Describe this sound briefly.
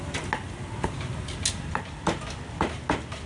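Cleaver chopping food on a chopping block at a street-food stall.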